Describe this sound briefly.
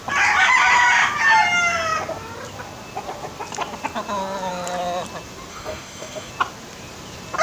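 Roosters crowing.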